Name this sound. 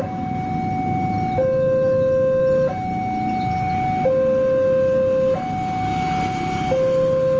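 level crossing alarm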